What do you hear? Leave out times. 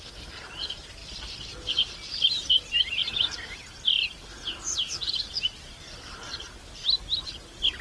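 Many small birds chirping and calling, with short high chirps and quick downward-sweeping notes overlapping throughout, over a faint low outdoor rumble.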